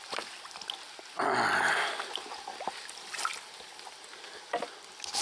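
Water splashing and dripping as a hooked carp is drawn in at the bank, with one louder splash about one and a half seconds in and small clicks and drips around it.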